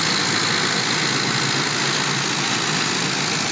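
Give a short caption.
Ford 5610 tractor's diesel engine running steadily while it pulls a Krone chain-and-slat round baler picking up hay.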